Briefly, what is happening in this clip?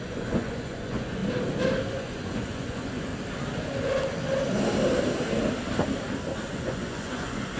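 South Australian Railways 620-class steam locomotive No. 621 moving slowly, hissing steam from its open cylinder drain cocks.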